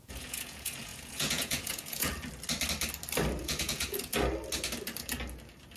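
Freshly waxed bicycle chain running over the rear cassette and derailleur as the crank is turned by hand: a rapid, irregular clicking and clattering with louder clacks about once a second, the stiff wax-coated links being broken in until the chain flexes smoothly. It starts about half a second in and eases briefly near the end.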